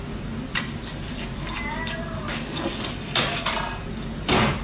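Tableware clinking and knocking while someone eats: a few sharp clicks spread through, and a louder, longer scrape-like knock near the end, over a steady low background hum.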